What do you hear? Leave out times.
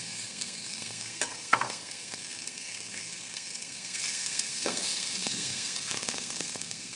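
Beef steak searing on a hot ridged grill pan.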